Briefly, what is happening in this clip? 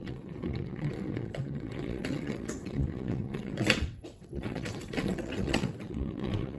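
Wooden toy train cars rolling along wooden track: a steady rattling clatter of wooden wheels over the track, with a few sharp clicks and three brief lulls.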